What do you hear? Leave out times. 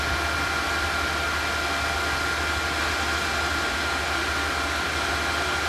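Small induction heater running steadily while it heats a graphite crucible of bronze to melting: a constant hiss with a high steady whine and a low hum underneath.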